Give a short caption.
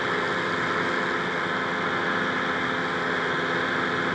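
Rotax 582 two-stroke twin engine of a Buckeye powered parachute running steadily.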